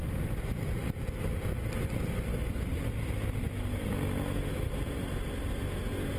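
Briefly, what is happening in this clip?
Motorcycle engine running while under way, under heavy wind and road noise.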